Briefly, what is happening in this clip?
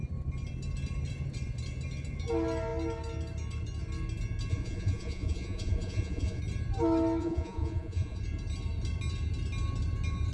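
A diesel freight locomotive sounds its air horn in a series of blasts for a grade crossing: four separate blasts, the fourth short.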